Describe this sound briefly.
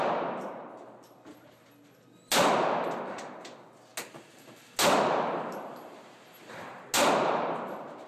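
Revolver fired one shot at a time inside an indoor shooting range.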